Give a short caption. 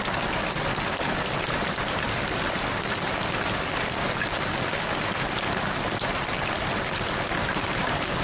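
Steady rain falling into a shallow puddle on grass: a constant hiss of rainfall dotted with many small drop and splash ticks, one drip standing out louder late on.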